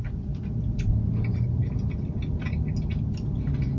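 A person chewing a bite of soft frosted cookie with the mouth closed, making scattered small mouth clicks over a low steady hum.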